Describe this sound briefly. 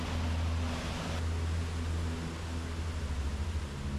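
Steady rushing roar of Raymondskill Falls, a large waterfall, with low sustained tones running underneath.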